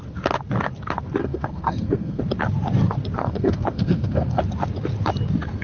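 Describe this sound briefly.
Close-up crunching and chewing of grey baked clay bars: dense, sharp crackles from a full mouth.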